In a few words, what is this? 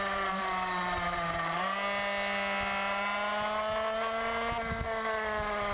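motorcycle engine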